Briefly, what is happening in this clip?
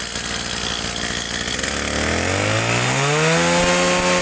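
Mitsubishi TL26 two-stroke brush cutter engine idling.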